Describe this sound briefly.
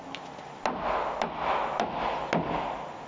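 Hammer striking wooden battens on a plank wall.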